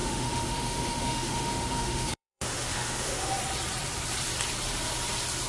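Asparagus frying in butter in a pan: a steady sizzling hiss, broken by a brief silent gap about two seconds in.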